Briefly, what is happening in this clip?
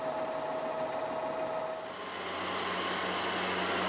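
Tractor engine running steadily with a high whine.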